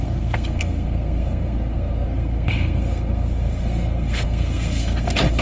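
Steady low hum of a Mercedes-Benz car engine idling, heard from inside the parked car's cabin, with a single sharp click about five seconds in.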